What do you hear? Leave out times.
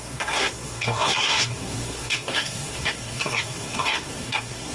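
Slotted metal spatula scraping and stirring diced onions and chillies in an aluminium pot, over the sizzle of the sautéing vegetables. The strokes are short and irregular.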